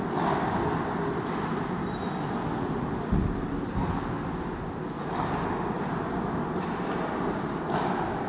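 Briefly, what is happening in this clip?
Ice hockey rink sound: a steady scraping rush of skates on the ice over a faint constant hum, broken by a few sharp knocks of sticks and puck.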